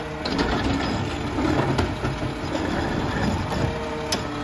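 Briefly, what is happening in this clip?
Mack LR garbage truck with a McNeilus ZR automated side-loader running at the curb while its arm grabs, lifts and empties wheeled carts. Several loud bangs and clatter over the engine's steady rumble.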